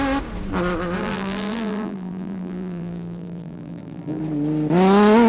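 Off-road racing buggy's engine running, its note sagging and fading through the middle, then revving up and getting louder about four and a half seconds in.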